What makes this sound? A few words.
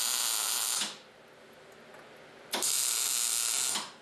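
welder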